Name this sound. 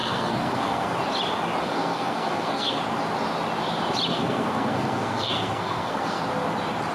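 animal call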